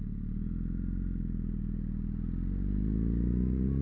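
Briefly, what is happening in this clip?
Motorcycle engine pulling away under throttle.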